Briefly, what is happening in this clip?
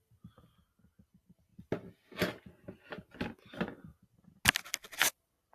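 Handling noise from a camera being moved and set back in place: a string of knocks, clicks and rustling.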